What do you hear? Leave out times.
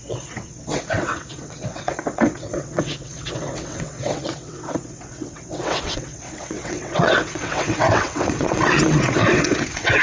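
Goats feeding from plastic tubs of carrots and alfalfa: faint, irregular munching and snuffling with short snorts and scuffs on gravel.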